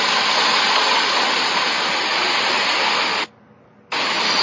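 Steady, loud hiss of noise with no speech in it. It cuts out for about half a second near the end while playback is paused, then comes back with a thin high whine over it.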